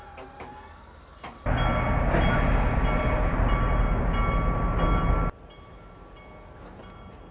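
Loud, steady mechanical rumble with a faint whine, starting suddenly about one and a half seconds in and cutting off abruptly about four seconds later.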